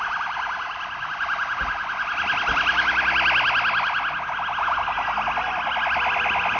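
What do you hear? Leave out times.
Emergency vehicle siren sounding continuously with a rapid warbling pulse.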